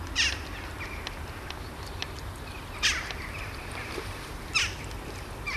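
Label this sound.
crow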